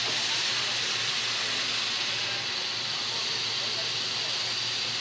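Steady factory machinery noise from an automated flywheel ring-gear production line: a loud, even hiss over a low hum, with no distinct knocks or strokes.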